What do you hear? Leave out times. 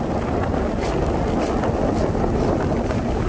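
Steady loud rumbling noise inside a ship's exhaust gas scrubber tower, with scattered light knocks and scrapes from a long-handled hand tool working at the deposits on the tower floor.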